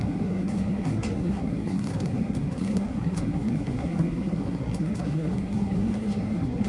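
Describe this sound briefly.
Cabin noise inside a Boeing 737-800 as it taxis: the steady drone of its CFM56 engines together with the low rumble of the wheels rolling, with light rattling clicks on top.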